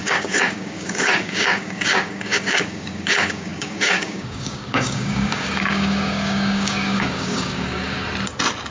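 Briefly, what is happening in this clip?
Kitchen knife cutting through firm, fibrous galangal on a wooden cutting board.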